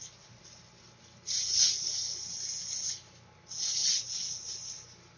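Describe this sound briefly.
Thin disposable plastic gloves crinkling and rustling as they are handled and pulled off, in two long rustles, with a few soft clicks from hands in the chicken bowl before them.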